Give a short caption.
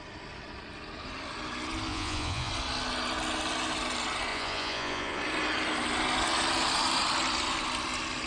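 Radio-controlled toy boat's motor whining and its hull churning the water. The sound swells and fades several times as the boat circles past.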